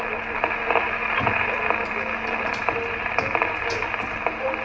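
Radio static: a steady hiss narrowed to the radio band, with a constant low hum and scattered faint crackles and ticks.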